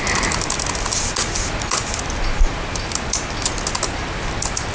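Computer keyboard being typed on: a few separate, faint keystrokes spaced irregularly, as text is deleted and edited.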